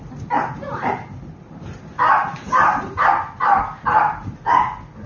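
Small dog barking repeatedly in play: a couple of barks, then a run of six about two a second from about one and a half seconds in.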